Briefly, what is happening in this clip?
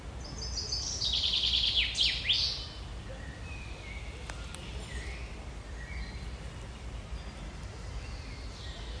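Forest songbirds.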